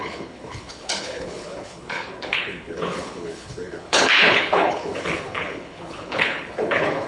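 A 9-ball break shot about three and a half seconds in: a sharp, loud crack as the cue ball smashes into the racked balls, followed by a few scattered clicks as the balls hit one another and the cushions.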